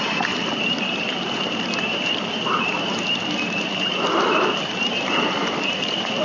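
Steady high-pitched trill of a distant frog chorus, with soft rustling of grass and clothing close by as the person filming lies down on the grass, a little louder near the end.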